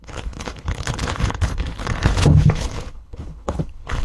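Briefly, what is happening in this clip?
Rummaging through tools and parts on a workbench: a plastic bag rustling and crinkling, with scattered clicks of metal items being moved.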